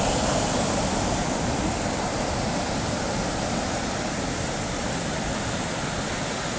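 Small waves breaking at the shoreline and washing up onto a sandy beach: a steady hiss of surf that swells slightly about half a second in.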